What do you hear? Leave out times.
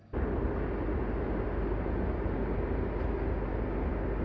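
A pot of water simmering on the hob: a steady electric hum with faint scattered ticks and pops.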